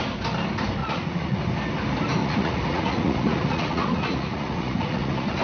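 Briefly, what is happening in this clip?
Mugunghwa-ho passenger train running at speed, heard from aboard: a steady rumble of wheels on the rails, with scattered sharp clicks over the track.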